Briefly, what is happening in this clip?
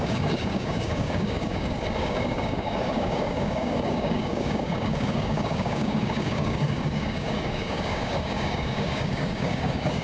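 Class 66 diesel locomotive, with its EMD two-stroke engine, passing close by.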